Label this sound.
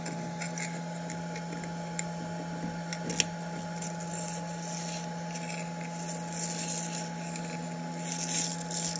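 scraping plastic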